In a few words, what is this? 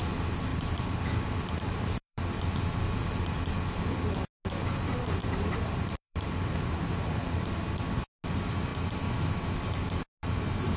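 insect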